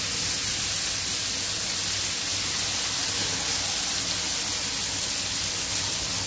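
Marinated chicken pieces sizzling steadily as they fry in butter in a nonstick frying pan.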